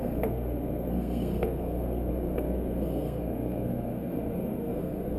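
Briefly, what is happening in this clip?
Sportfishing boat's engine running with a steady low hum.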